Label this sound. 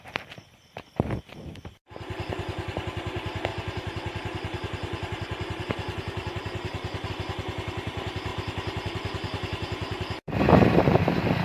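motorcycle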